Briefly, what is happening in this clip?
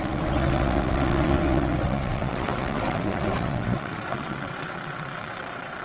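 Kubota M6040 tractor's diesel engine running under load, its note rising and falling, while the rear rotary tiller churns wet paddy mud.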